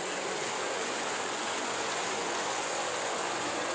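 A pack of dirt-track stock cars racing, many engines blending into one loud, steady din.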